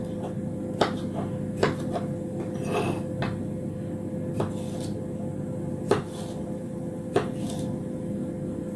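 Chef's knife dicing a bell pepper on a wooden chopping board: sharp knocks of the blade on the board about once a second, unevenly spaced, over a steady low hum.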